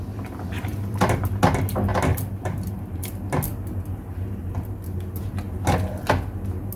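Thick paneer gravy simmering in a kadai, its bubbles popping in irregular soft pops and clicks over a steady low hum.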